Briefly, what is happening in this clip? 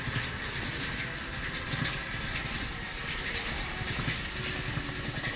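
Space Mountain roller coaster train running along its track in the dark: a steady low rumble with continual rattling and clicking of the wheels and cars.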